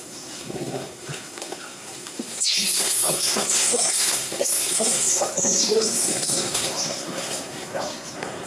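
Infant macaque crying in high-pitched, wavering squeals that start about two and a half seconds in and tail off, the distress cries of a baby being kept from nursing by its mother. A few sharp clicks near the end.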